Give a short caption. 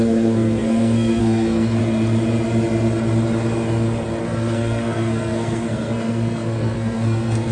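Motorboat engine running at a steady, high speed, with the rush of water under the hull.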